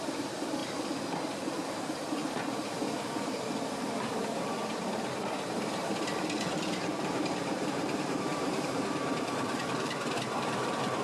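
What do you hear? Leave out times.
Steam tank locomotive pulling away with a train of coaches, steam hissing, while the coaches roll past with wheels clicking over the rail joints.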